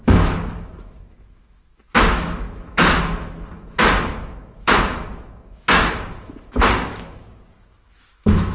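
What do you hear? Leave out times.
Heavy blows struck with a hand-held tool, thirteen in three runs of four, six and three, each a sharp thud that dies away with an echo.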